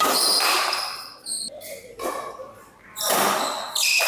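Badminton doubles rally: players' shoes squeaking on the court floor and the shuttlecock struck by rackets, in an echoing hall. Quick loud bursts come right at the start and again from about three seconds in.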